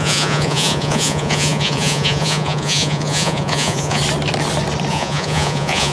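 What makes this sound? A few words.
spray bottle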